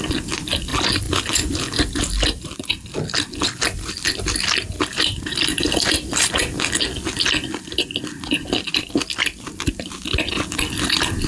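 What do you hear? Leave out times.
Close-miked chewing of grilled hanwoo tomahawk steak and asparagus.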